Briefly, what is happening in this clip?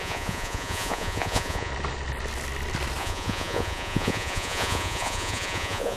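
Outdoor woodland ambience on location: a steady hiss with scattered light clicks and rustles over a low hum.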